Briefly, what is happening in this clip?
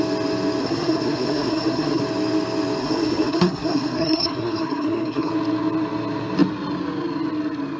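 Lathe spindle running at about 800 RPM while a turning tool cuts an aluminum part: a steady machine hum.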